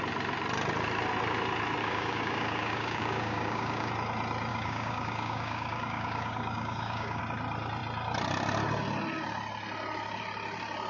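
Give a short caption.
Diesel farm tractor engine running steadily as the tractor drives over a field, with a few brief louder surges and two sharp clicks past the midpoint.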